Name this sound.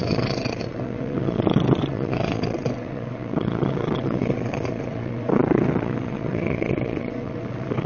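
cat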